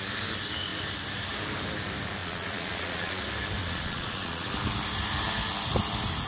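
Quadcopter with 320kv motors and 15-inch carbon-fibre propellers hovering low and then climbing away: a steady propeller whir, with a few low thumps near the end.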